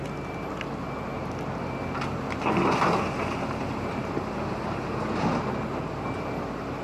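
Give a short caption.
CAT 320D excavator's diesel engine running under hydraulic load while it digs, with a few loud scrapes and crunches of the bucket in stony ground.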